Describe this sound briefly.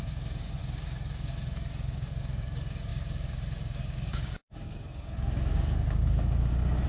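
Engine of a heavy truck loaded with logs, driving on a dirt track.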